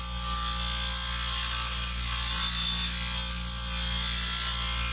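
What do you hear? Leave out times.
Delta 5-inch disc sander running steadily, with a stainless steel shim strip held against the spinning sanding disc to grind down its high spots.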